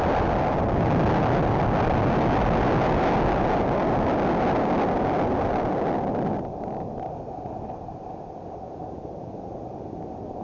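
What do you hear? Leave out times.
Very loud wind rushing over the microphone of a snowboarder's camera during a fast descent, mixed with the board sliding on snow.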